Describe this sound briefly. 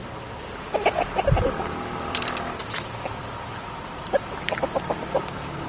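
Silkie chickens clucking in short, soft runs of notes as they forage.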